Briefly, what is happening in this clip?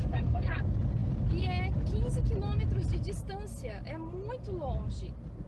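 A woman talking over the steady low rumble of a car's engine and road noise heard inside the cabin while driving.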